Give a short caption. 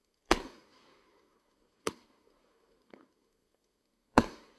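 Mammoth Brocade firework cake firing aerial shells.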